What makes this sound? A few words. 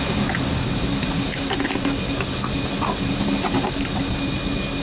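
pouring granules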